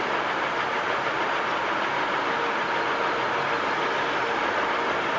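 Steady hum of distant city traffic, with a faint thin whine coming in for a couple of seconds in the middle.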